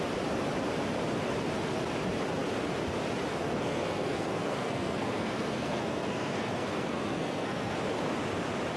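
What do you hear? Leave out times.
Tsunami floodwater surging and rushing.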